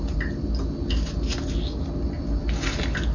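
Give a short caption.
Knife slicing a tomato held in the hand: faint, irregular soft snicks and squishes as the blade cuts through the skin and flesh and pieces fall into a bowl, over a low steady hum.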